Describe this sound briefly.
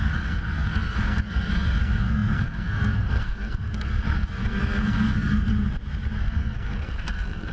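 Ski-Doo XRS snowmobile engine running under throttle while riding, its pitch sweeping up as it revs several times.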